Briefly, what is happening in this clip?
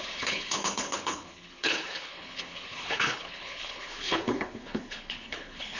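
A cooking spoon stirs and scrapes in a stainless steel pot of grated tomato and onion frying in oil.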